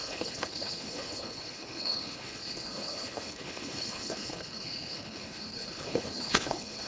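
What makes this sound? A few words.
crickets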